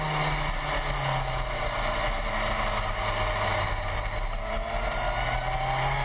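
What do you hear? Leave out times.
Suzuki GSX-R1000 sportbike's inline-four engine heard from on the bike at track speed, its pitch falling as the rider slows for corners and rising again on the throttle out.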